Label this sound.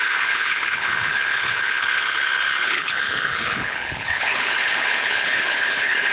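power tool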